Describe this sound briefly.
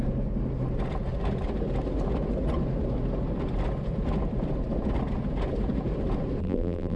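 Jeep driving slowly over a gravel trail bed, heard from inside the cab: a steady low engine and tyre drone with frequent small clicks and rattles from the gravel and the body.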